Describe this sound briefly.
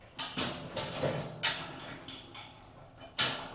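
Irregular clinks and knocks of metal.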